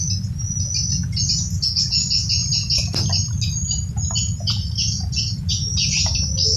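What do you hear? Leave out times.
Swiftlets twittering: a dense, continuous stream of rapid high chirps over a steady low rumble.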